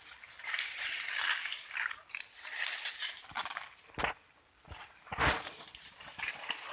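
Leaves and twigs rustling and crackling unevenly, with one sharp snap about halfway through and a dull thud a second later.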